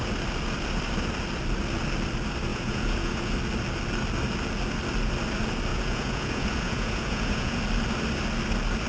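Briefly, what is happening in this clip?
Offshore racing catamaran running at high speed.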